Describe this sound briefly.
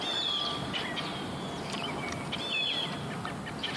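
Songbirds chirping and whistling, many short high calls, some sweeping down in pitch, one after another and sometimes overlapping, over a faint outdoor hiss.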